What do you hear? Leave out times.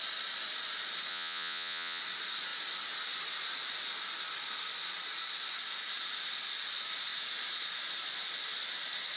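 Pressurised gas, the CO2 of a rocket cold-flow test rig, rushing out in a loud, steady, high hiss with a whistling edge, while the rig's tank pressure bleeds down.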